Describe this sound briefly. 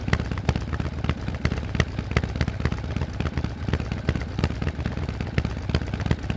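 Harley-Davidson Forty-Eight's air-cooled 1200 cc V-twin running steadily through a Vance & Hines aftermarket exhaust, a fast, even string of sharp exhaust pulses over a deep rumble.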